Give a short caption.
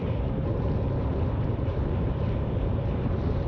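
Vehicle engine running steadily at road speed under heavy wind buffeting on the microphone.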